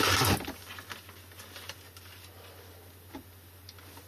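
A short noisy burst, then quiet with a steady low hum and a few faint clicks as multimeter test probes are pressed onto the e-bike battery's output terminals.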